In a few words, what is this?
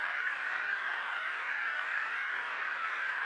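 intercom static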